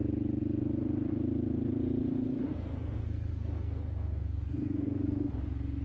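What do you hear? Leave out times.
Kawasaki KLE 500's parallel-twin engine running as the bike is ridden, its pitch climbing in several long pulls under throttle and dropping back between them. Wind rushes across the microphone now and then.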